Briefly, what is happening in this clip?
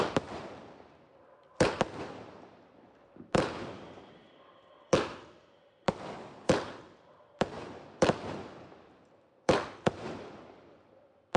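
Multi-shot aerial fireworks cake firing in rapid succession.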